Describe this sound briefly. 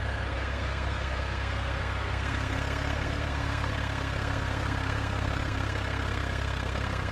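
Ford 4610 tractor's three-cylinder diesel engine running steadily under way, heard close from the seat.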